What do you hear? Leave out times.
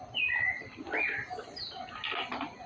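A bird chirping.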